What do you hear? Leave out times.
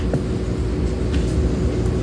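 Computer keyboard typing.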